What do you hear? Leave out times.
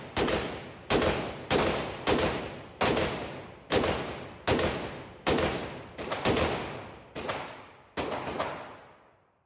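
Rapid fire from a gun fitted with a binary trigger.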